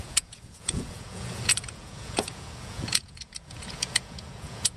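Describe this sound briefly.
Metal clinking, rattling and scattered clicks of a brake caliper piston wind-back tool as its adapter, plate and screw are fitted against a rear disc brake caliper piston and handled.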